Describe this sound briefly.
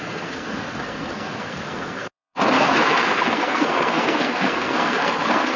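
River water flowing steadily, a constant rushing hiss.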